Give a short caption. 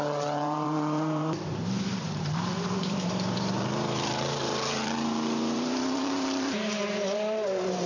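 Off-road race buggy engines running loud and revving, their pitch climbing and dropping with throttle and gear changes. The sound breaks off abruptly several times as one buggy pass cuts to the next.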